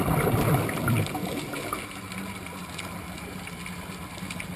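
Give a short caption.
Scuba diver's regulator exhalations heard underwater.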